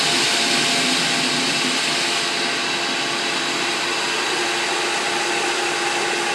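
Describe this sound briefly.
General Air Products RFP System residential fire protection pump, an electric motor driving a stainless centrifugal pump, running with a loud, steady hum.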